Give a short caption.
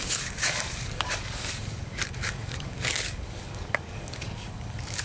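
Footsteps crunching on dry fallen leaves and loose stones, in uneven steps with short crackles.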